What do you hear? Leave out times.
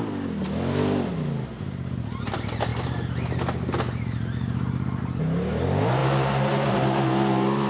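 Polaris RZR side-by-side engine revving hard in repeated surges, its pitch climbing and dropping again and again as the driver works the throttle up a steep dirt hill climb.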